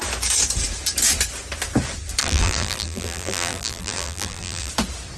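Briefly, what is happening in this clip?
Clicks and knocks of a hinged window in a wooden DIY truck camper being unlatched and pushed open.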